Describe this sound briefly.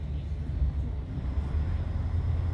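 Diesel railcar.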